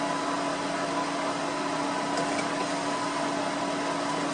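Room tone: a steady hiss with a constant low electrical hum, and two faint light ticks about two and a half seconds in.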